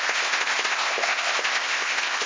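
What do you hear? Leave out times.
Studio audience applauding steadily, many hands clapping at an even level.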